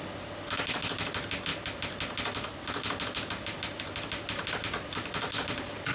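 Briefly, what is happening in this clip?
Typing on a FILCO Majestouch Ninja TKL's Cherry MX Red switches, most of them bare with the keycaps pulled.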